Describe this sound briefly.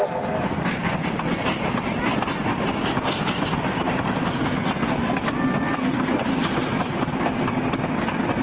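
Victorian Railways J-class 2-8-0 steam locomotive J549 working a passenger train past at close range, with steady, evenly spaced exhaust chuffs.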